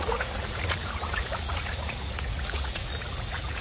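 Light rain pattering and small irregular splashes on a fish pond's surface where fish are rising to feed, over a low steady rumble.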